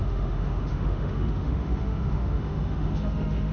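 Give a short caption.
Car cabin noise while driving: a steady, deep rumble of engine and tyres on the road, heard from inside the car.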